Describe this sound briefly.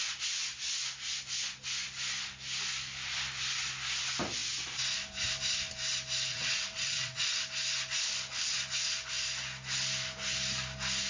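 Stiff brush scrubbing wet, soapy surfaces: a few separate strokes of a hand brush on a wet wooden tabletop.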